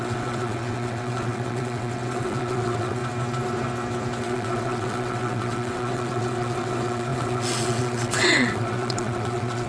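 A steady low mechanical hum of several fixed tones, like a fan or motor running, with one brief louder sound with a short falling pitch about eight and a half seconds in.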